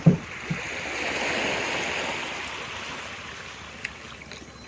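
Small sea waves washing in over shore rocks, a hiss that swells about a second in and slowly fades, with a few low thumps near the start.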